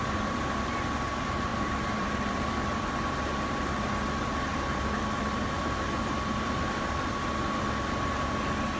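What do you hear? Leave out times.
Vehicle engine running steadily.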